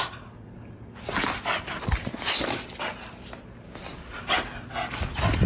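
Staffordshire Bull Terrier making excited greeting noises in a string of short, irregular bursts, with a couple of dull thumps, the louder one near the end.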